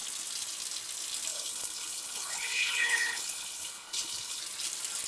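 Kitchen tap running steadily into a sink while a wet cat being bathed gives one drawn-out meow about two seconds in, rising and then falling in pitch.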